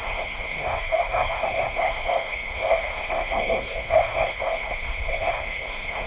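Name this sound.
dog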